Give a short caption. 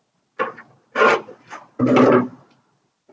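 Orange triangular speed square being set against pine floor joists while a pencil scribes squared blocking lines down them.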